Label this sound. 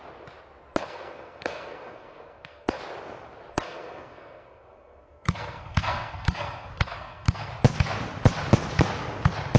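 fireworks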